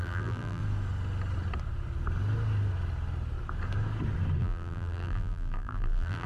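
Side-by-side off-road vehicle's engine running at low speed over rough ground, rising briefly in pitch a little past halfway, with a few sharp knocks and rattles from the machine as it jolts.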